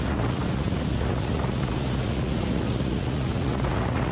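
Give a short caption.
Cessna A185F's six-cylinder Continental engine and propeller running steadily in flight, a constant low drone under heavy wind rush on the wing-mounted camera's microphone.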